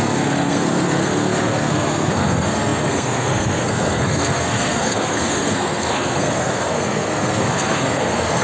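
Floodwater rushing along a street in a steady torrent, with a low hum under it for the first two seconds or so.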